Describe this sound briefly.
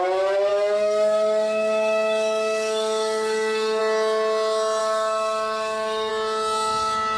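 ACA Allertor 125 rotating tornado siren with an 8/12-port chopper winding up.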